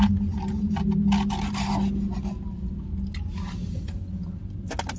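Mouth sounds of chewing a burger close to the microphone, with short irregular scrapes and rustles of paper fast-food wrappers, over a steady low hum.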